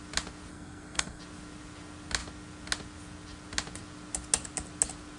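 Computer keyboard keys and mouse clicks, about nine separate clicks spaced irregularly, as values are entered into tuning software. A faint steady hum runs underneath.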